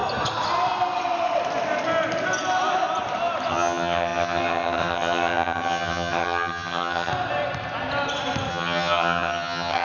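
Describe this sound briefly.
Live basketball game sound in a large gym: a basketball bouncing on the hardwood court, with players' voices calling out over each other throughout.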